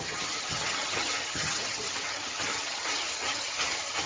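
Sliced onions, garlic cloves and green chillies sizzling in hot oil in a metal pan, with a wooden spatula stirring and scraping against the pan now and then.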